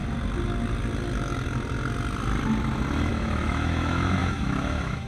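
Yamaha Raptor quad's single-cylinder four-stroke engine running as the ATV drives through shallow muddy water, with the engine note rising and falling through the middle, then dropping off near the end.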